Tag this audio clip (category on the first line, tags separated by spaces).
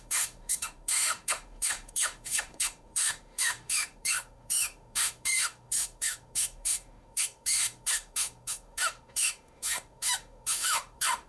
Sound effects > Animals
bat Blue-brand Blue-Snowball human imitation monkey mouse rat squeak